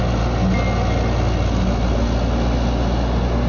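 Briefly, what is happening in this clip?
Caterpillar hydraulic excavator's diesel engine running steadily under load as the tracked machine moves and works its boom on muddy ground.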